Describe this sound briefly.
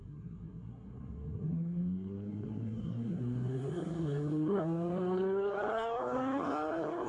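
Mitsubishi 3000GT VR-4's single-turbo V6 accelerating hard.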